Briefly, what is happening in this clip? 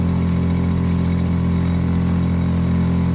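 Small outboard motor running at a steady cruising speed, driving a canoe along, with an unbroken even tone and no change in pitch.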